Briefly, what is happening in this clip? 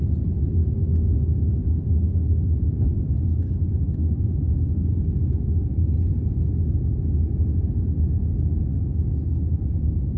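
Cabin noise of an Airbus A320-family airliner in flight with its flaps extended: a loud, steady low rumble of engines and rushing air heard from a window seat.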